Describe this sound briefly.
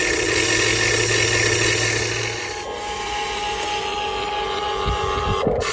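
Electric motors and gearboxes of a Huina RC excavator whining.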